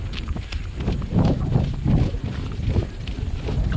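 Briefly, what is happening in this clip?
Hoofbeats of a ridden horse moving along a dirt field track, with low wind rumble on the helmet-mounted microphone.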